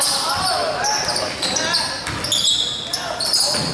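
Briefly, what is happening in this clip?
Basketball game in a large gym: a ball dribbling and bouncing on the hardwood court amid shouting voices, all echoing in the hall.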